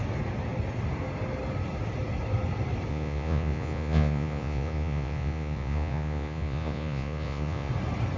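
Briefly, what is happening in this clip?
Loaded log wagons of a freight train rolling past at close range, a steady low rumble of steel wheels on the rails.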